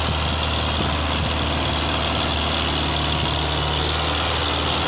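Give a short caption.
Tractor's diesel engine working hard, pulling a heavily loaded trailer.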